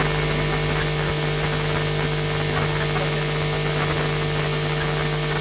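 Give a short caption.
Steady electrical mains hum on the press-room audio feed, with faint room noise under it.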